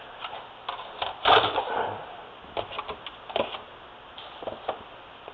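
Light clicks and knocks of plastic and metal as a laptop's removed optical drive and the laptop itself are handled, with a louder clatter about one and a half seconds in.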